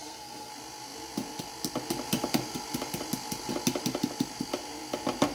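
KitchenAid stand mixer running with its dough hook through bread dough that is starting to come together. A steady motor hum sits under a rapid, irregular run of knocks and clatters from about a second in.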